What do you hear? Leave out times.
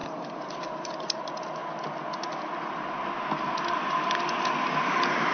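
Road-bridge traffic: a steady hum.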